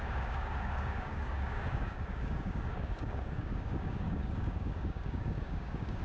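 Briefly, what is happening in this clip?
Steady wind rush buffeting the microphone of a camera on a road bike ridden at about 25 mph, with rolling noise from the tyres on asphalt beneath it.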